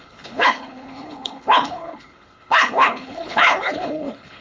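A dog barking repeatedly, about five short barks roughly a second apart.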